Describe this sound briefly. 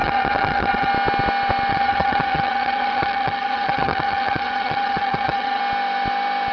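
Quadcopter drone's electric motors and propellers whining steadily, heard close from the drone's own onboard camera, with frequent sharp clicks.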